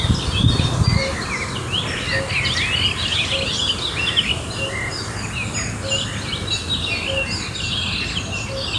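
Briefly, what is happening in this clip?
Many small birds singing and chirping in overlapping calls throughout.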